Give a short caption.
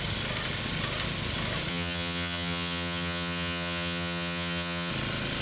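Small gasoline engine of a walk-behind airless line-striping machine running steadily.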